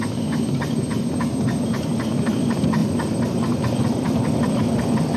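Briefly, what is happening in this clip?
Ride-on miniature live-steam train running along its track.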